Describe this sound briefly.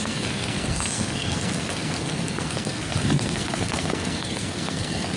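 Steady rain falling, with many single drops ticking close by.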